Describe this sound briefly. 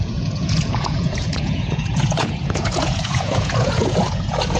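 Bare feet squelching and sloshing through soft mud and shallow water in irregular steps, with small splashes.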